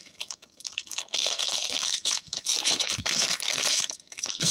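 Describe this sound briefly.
Foil wrapper of a 2015 Panini Certified football card pack being torn open and crumpled by hand, in four rustling bursts.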